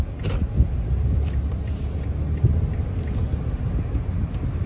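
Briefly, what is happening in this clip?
Low, steady rumble of a car's engine and tyres heard from inside the cabin while driving slowly in traffic.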